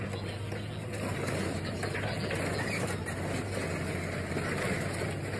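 Excavator's diesel engine running steadily while its grapple tears at a wrecked car to rip out the engine, with metal crunching and scraping that gets louder about a second in.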